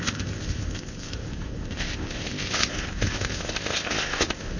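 Crinkling, crackly rustling, as of plastic or paper being handled, which grows busier from about two seconds in. A steady low hum runs underneath.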